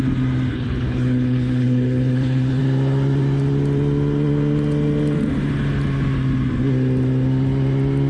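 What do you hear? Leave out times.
Sport motorcycle engine running steadily on the road, heard from the rider's seat. Its pitch climbs slowly and drops back a few times as the throttle and gears change, with wind noise over it.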